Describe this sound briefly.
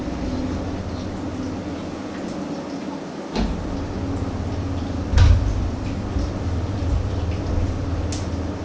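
Fritters frying in a pan, a steady sizzle with scattered small pops over a low hum. Two dull thumps.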